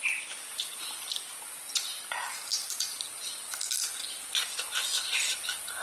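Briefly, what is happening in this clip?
Close-up mouth sounds of biting and chewing peeled kedondong (ambarella) fruit: crisp crunches, wet lip smacks and slurps.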